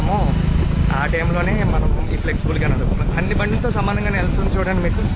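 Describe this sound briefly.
Steady low rumble of motorcycles riding along a rough road, with a person's voice over it throughout.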